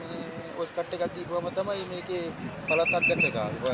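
A man talking, with a quick run of four short high-pitched notes about three seconds in.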